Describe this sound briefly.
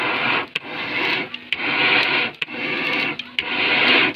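Forge bellows pumping air into a charcoal fire.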